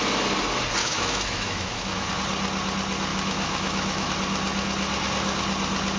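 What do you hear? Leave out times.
350 V8 running on a homemade steel-tube exhaust header just after being started.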